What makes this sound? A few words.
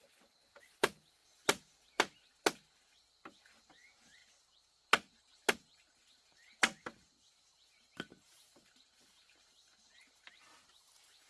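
wood chopping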